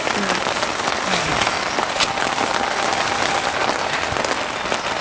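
Steady rain falling on a nylon tent, a dense crackle of drops hitting the fabric.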